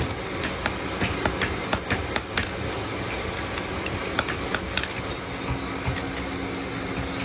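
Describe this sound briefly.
Hand hammer striking red-hot iron on a small anvil stake as a wiring hook is forged.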